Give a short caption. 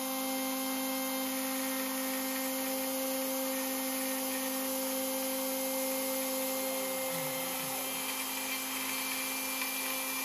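Rat Rig KillerBee CNC machine milling aluminium.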